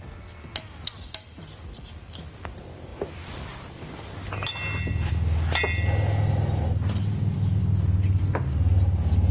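Metal steering parts and a brush handled on a workbench: light taps and clicks, then two short ringing metal clinks about halfway through. Around the same time a loud low hum comes in and becomes the loudest sound.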